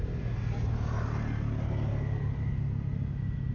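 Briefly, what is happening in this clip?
A motor vehicle passes by over a steady low rumble.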